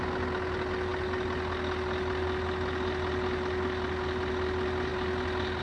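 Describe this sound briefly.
Scania R500 tractor unit's V8 diesel engine idling steadily.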